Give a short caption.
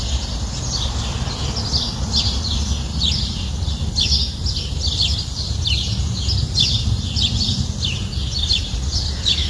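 Outdoor ambience.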